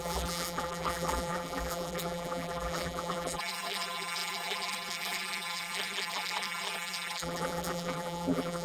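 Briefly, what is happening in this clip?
Kitchen food-preparation sounds.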